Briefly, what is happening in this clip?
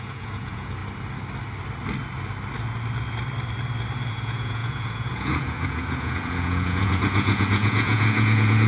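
Diesel pulling tractor's engine, run up to full revs under heavy load as it drags a weight-transfer sled.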